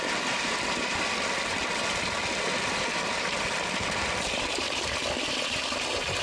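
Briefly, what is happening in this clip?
Water jetting from a float valve into a cast iron cistern, a steady rushing hiss and splash as the tank fills.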